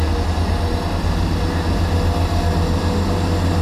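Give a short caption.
Transport for Wales diesel multiple unit running through the station.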